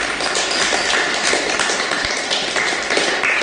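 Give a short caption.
Audience applauding.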